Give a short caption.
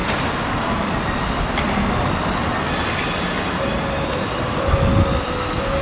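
MAN fire engine's diesel engine running steadily in the station bay.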